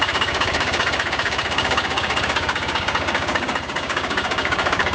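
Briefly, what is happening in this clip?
Porsche-Diesel Junior tractor's single-cylinder air-cooled diesel engine running steadily, with a rapid, even knocking beat.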